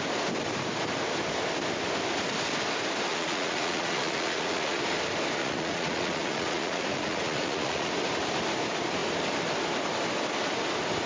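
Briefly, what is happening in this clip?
Ocean surf breaking and washing up the beach, a steady continuous rush of water.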